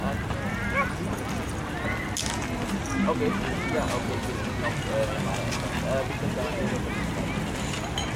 Tempelhofer Feld, Berlin, Deutschland - entrance Oderstr., ambience
entrance to the Tempelhof air field at Oderstraße. closing call of the nearby public pool, people entering and leaving the area, ambience.
(SD702, Audio Technica BP4025)
Berlin, Germany, 21 August 2012, 19:30